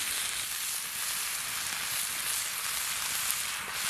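Steak and onions sizzling steadily in a frying pan set over a campfire.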